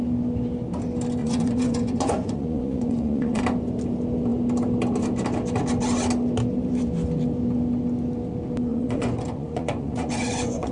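Cordless drill-driver motor running with a steady hum as it drives a self-tapping screw into the plastic collar of a gas grill's igniter module, with clicks and scraping from hands and parts against the sheet-metal frame.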